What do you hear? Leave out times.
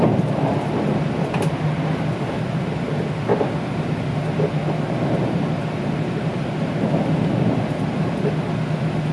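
Running noise of an E2 series Shinkansen heard inside the car.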